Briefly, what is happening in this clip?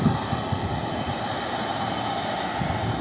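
Twin-engine widebody jet airliner landing.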